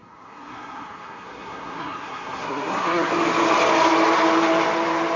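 Porsche Cayman 987.2's flat-six through a Soul Performance valved exhaust, driving past at speed on a race track straight. The engine note grows louder to a peak, then drops in pitch near the end as the car goes by.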